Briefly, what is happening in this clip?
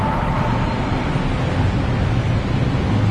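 Road traffic noise.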